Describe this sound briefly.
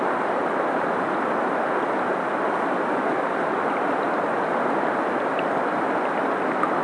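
Steady rush of flowing river water, an even noise that holds without change.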